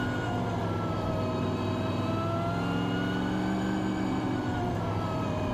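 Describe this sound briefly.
Pro stock race car's V8 engine heard from inside the cockpit at racing speed, its pitch rising and falling again and again as the driver accelerates down the straights and lifts off into the turns.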